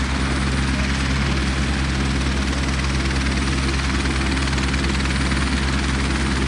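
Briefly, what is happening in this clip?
Helicopter running steadily on the ground with its main rotor turning: an even low beat under a rushing hiss.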